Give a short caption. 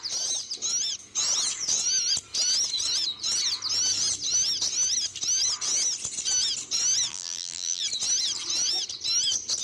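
Van Hasselt's sunbird (kolibri ninja) singing.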